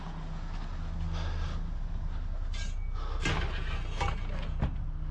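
A vehicle engine idling as a steady low hum, with a few sharp knocks and clatters about three to five seconds in.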